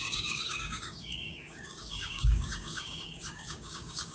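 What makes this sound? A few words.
water tap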